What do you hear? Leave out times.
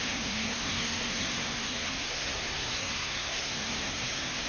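The Rain Vortex, a tall indoor waterfall, pouring from the roof oculus in a steady, even rush of falling water. A faint wavering low tone comes and goes beneath it.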